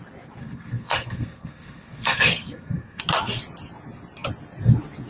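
Three sharp clicks about a second apart, with a few fainter ones between them, from a computer being operated as a slideshow is started.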